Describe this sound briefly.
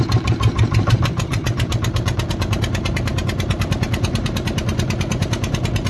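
A fishing boat's inboard engine running steadily under way, with an even, rapid beat.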